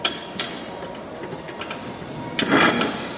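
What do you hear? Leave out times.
A wheel and tire being handled and fitted onto a rear axle's hub: scattered metallic clicks and knocks.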